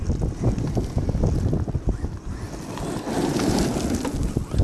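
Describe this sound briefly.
Onboard-camera sound of an ARRMA Kraton 8S RC truck driving over gravel.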